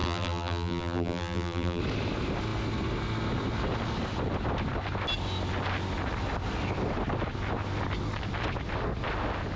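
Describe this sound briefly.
Motorcycle engine running steadily while riding, under heavy wind noise buffeting the microphone.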